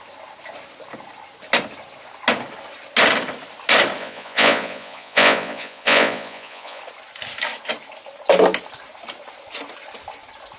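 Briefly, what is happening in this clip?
A series of sharp clinks and knocks of hard objects struck together, irregularly spaced, often a few in quick succession.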